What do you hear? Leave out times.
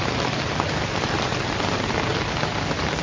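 Steady rain falling on wet pavement.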